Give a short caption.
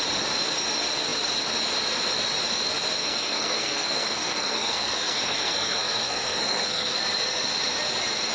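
Steady, loud machinery noise of a working billet continuous casting plant: an unbroken hiss-like roar with several faint high whines held on top, unchanging throughout.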